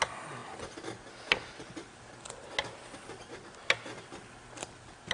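Steel trowel burnishing nearly dry Venetian lime plaster, its blade making a series of sharp ticks about once a second as it is stroked over the firmed-up surface. This is the compressing stage that brings the plaster to a high gloss.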